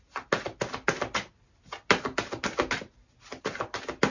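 Tarot cards being shuffled by hand in an overhand shuffle: quick runs of soft card-on-card clicks, in three bursts with two short pauses between them.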